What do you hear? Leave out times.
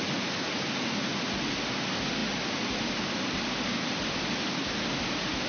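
Waterfall in a rocky canyon: a loud, steady rush of falling water.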